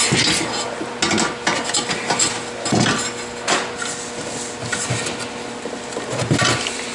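Irregular small metal clicks and clinks from a Phillips screwdriver and screws fastening a pilot assembly bracket onto a Lennox WhisperHeat G20 gas furnace burner, with a few sharper knocks.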